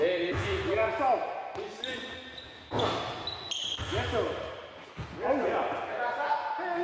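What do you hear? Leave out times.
A basketball dribbled on a court.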